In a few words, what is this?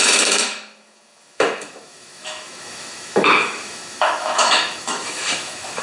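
cordless drill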